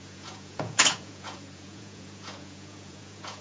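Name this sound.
clock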